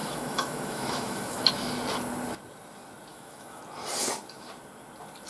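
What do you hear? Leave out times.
A person chewing and eating with mouth sounds, biting into fried shrimp, with a few sharp clicks of chopsticks against a plate and bowl.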